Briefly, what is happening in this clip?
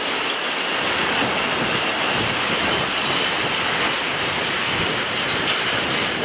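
Freight train of tank wagons rolling past, a steady rumble with a dense clatter of wheels over the track.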